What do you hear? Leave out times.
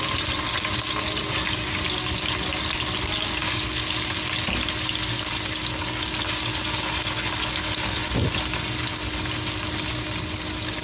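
Turmeric-and-salt-rubbed rohu fish pieces sizzling in hot oil in a nonstick frying pan.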